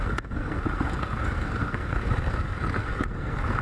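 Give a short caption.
Motorcycle under way at steady speed.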